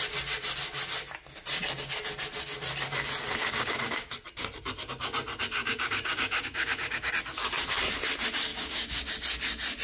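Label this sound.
sandpaper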